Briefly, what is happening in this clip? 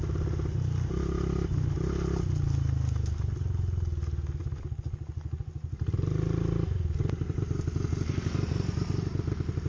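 Dirt bike engine ridden across a field.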